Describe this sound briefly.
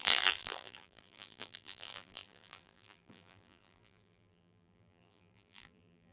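Foil wrapper of a Pokémon card booster pack being torn open and crinkled by hand.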